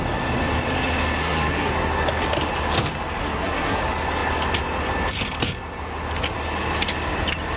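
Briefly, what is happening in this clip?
Wrecker's engine idling steadily, with a few sharp knocks as straps are put on the towed truck's tyres on the wheel lift.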